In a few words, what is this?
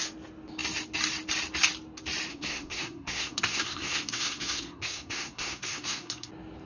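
spray can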